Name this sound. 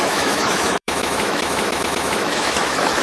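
rain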